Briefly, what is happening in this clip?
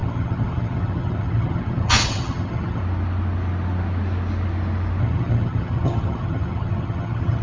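Tri-Rail commuter train standing at the platform with its diesel locomotive running: a steady low hum throughout.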